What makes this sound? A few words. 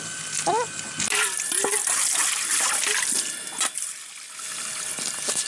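water splashing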